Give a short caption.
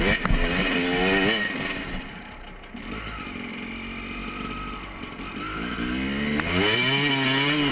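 KTM 250 EXC enduro motorcycle engine under way.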